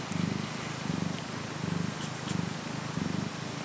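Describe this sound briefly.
Maine Coon mother cat purring while nursing her kittens: a low, steady purr that swells and fades with each breath.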